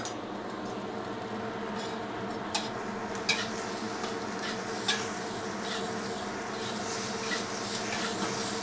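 Metal spatula scraping and clinking against a wok as rice is stir-fried, a few sharp strokes scattered through, over a steady buzzing hum.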